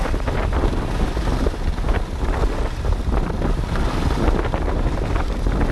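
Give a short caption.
Wind buffeting the camera's microphone as a skier runs down a groomed piste, with the skis hissing and scraping on the snow in uneven surges.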